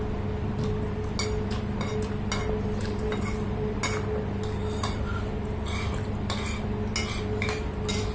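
Metal spoon and fork clinking and scraping against ceramic bowls while eating, a dozen or so sharp, irregular clinks, over a steady low hum.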